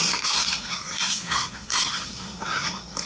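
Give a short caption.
Dry leaf litter crunching and crackling in an irregular scatter of short dry clicks.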